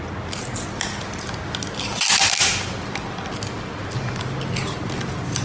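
Clear sticky tape pulled off its roll with one loud rasp about one and a half seconds in, as it is wrapped around a bundle of plastic drinking straws; a few light clicks from the straws and tape roll being handled.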